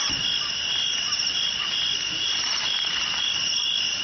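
Crickets chirping faintly: a steady high trill with a pulsing chirp repeating a little over twice a second.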